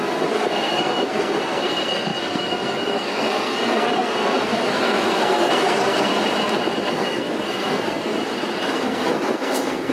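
San Francisco cable car climbing the hill on its rails: a steady rattling rumble with a constant high whine, growing louder as the car comes nearest about five seconds in. A single sharp click comes near the end.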